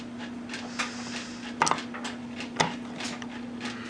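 Steady electrical hum from a Tesla hairpin circuit's high-voltage supply, with irregular sharp clicks and three louder snaps about a second apart, while its magnetically quenched spark gap is adjusted by hand.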